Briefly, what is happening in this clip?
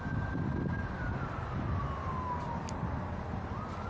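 Emergency-vehicle siren on a slow wail.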